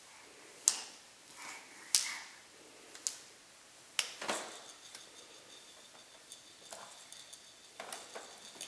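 A crawling baby's hands slap a hardwood floor, with a few sharp slaps in the first half. About halfway through and again near the end come knocks and small clatters from a plastic toy push walker as she grabs it and pulls herself up.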